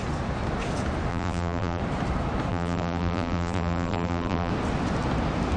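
Steady outdoor rumble of city traffic noise, even in level throughout.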